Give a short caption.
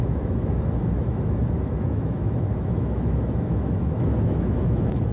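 Steady cabin noise of a jet airliner in cruise, engine and airflow noise heard from a window seat, loud and even.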